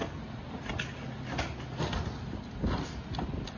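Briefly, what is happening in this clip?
Rear-loader garbage truck's engine running steadily while a hydraulic cart tipper lifts and dumps a wheeled trash cart into the hopper.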